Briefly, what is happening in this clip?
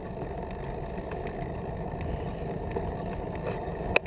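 Bicycle riding along a paved path, heard from a camera mounted on the bike: steady rolling and wind noise.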